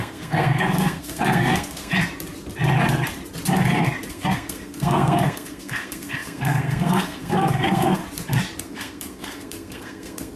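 A dog vocalizing in a rapid run of short, repeated bursts, about one and a half a second, that stop near the end.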